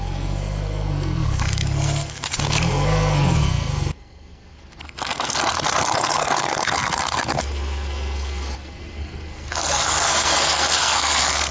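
Car engine running low as the car rolls slowly. Then two spells of dense crackling and crunching, about two seconds each, as a car tyre crushes brittle snack food.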